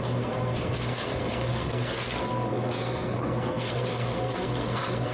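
Soft rustling and a few light taps as mozzarella slices are laid by hand onto a glass lasagna dish, over a steady low hum.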